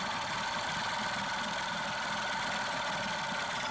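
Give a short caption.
Yamaha/Mariner 6E9 40 HP two-stroke outboard motor running steadily at idle.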